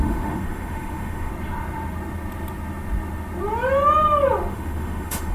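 A single drawn-out animal call, about a second long and about four seconds in, that rises then falls in pitch, over a steady low hum. A short click comes near the end.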